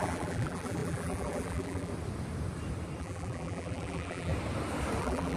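A city bus and a car passing by on the road, engine rumble and tyre noise loudest at the start and fading through the middle, then rising again near the end as more traffic approaches.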